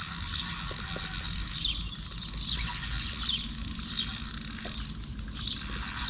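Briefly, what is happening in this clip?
Fishing reel ratcheting and clicking while a hooked fish is played on a bent rod, the line being wound in and taken against the drag.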